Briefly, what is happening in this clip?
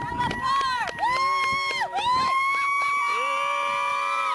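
A group of children shouting together in a drawn-out team cheer: several high voices held on long notes.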